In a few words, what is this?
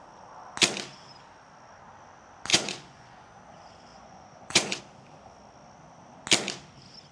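air pistol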